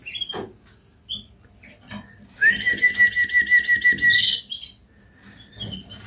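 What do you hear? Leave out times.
Canaries chirping.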